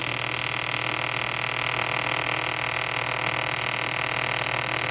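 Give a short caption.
AC TIG welding arc on an aluminium tank, a steady buzz.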